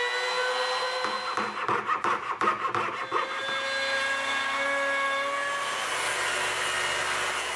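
Woodworking power tools, routers and a circular saw, running with a steady motor whine and cutting wood. A run of sharp clatters comes about one and a half seconds in, and the sound stops abruptly at the end.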